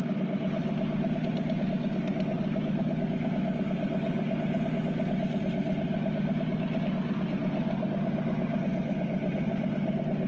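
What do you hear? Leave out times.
Miniature-railway locomotive built as a model Class 37, running along the track with a steady mechanical drone that holds one pitch throughout.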